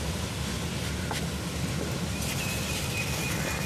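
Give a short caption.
Dry cast cement cones being crumbled and rubbed by hand into a pile of cement powder: soft gritty crumbling with faint scattered crackles.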